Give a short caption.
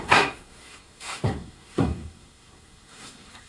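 A sheet of fibre textile rustling and crinkling as it is folded and tucked into a wall bed's metal frame.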